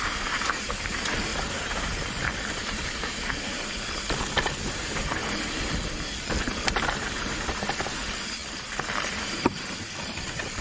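Mountain bike riding over a dirt trail: tyre noise and scattered rattling clicks from the bike, with wind buffeting the microphone.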